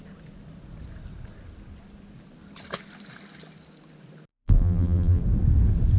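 A low, steady hum with a small click about two and a half seconds in, then, after a sudden cut, loud wind buffeting the microphone over the rumble of a bass boat running fast across the water.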